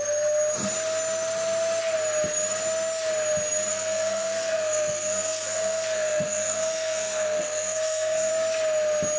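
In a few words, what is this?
vacuum cleaner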